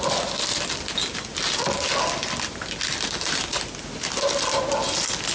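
Plastic packaging crinkling and rustling as it is handled, in a string of short crackles and light clicks.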